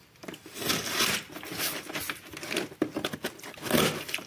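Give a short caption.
Hands handling a taped cardboard shipping box and tearing it open: irregular scraping, tapping and tearing of cardboard and plastic packing tape.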